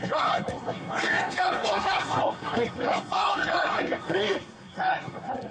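Indistinct voices at a football match: several people talking and calling out at once, none clear enough to make out, with no single loud voice.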